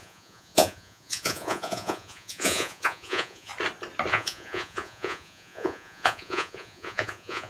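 Close-miked chewing and crunching of food, a quick irregular run of small crunches and mouth clicks, with one sharp click about half a second in.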